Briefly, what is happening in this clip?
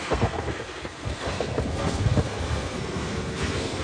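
Hurricane-force wind gusting hard against the microphone, with driving rain hissing underneath; the rumble swells and eases in gusts.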